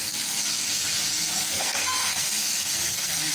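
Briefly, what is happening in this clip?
Hot oil sizzling steadily in a frying pan.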